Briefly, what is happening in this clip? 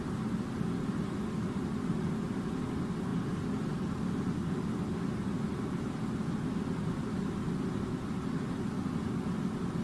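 Steady low machine drone, an even rumbling hum that does not change.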